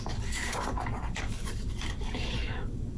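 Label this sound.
paper booklet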